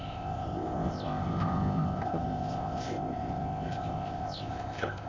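A steady mechanical hum runs under a few sharp metallic clicks from a brake pad and its clips being handled, the loudest click near the end. Short high falling chirps come three times.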